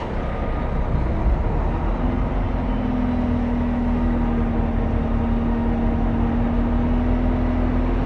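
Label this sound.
truck engine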